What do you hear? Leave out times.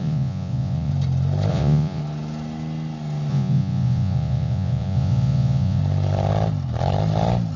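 Engine of a screw-propelled (auger) vehicle running as it drives.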